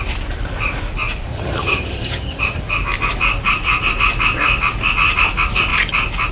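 A small animal calling in rapid trains of short pulses, scattered at first, then a steady run of about six calls a second from about three seconds in. There is one sharp click near the end.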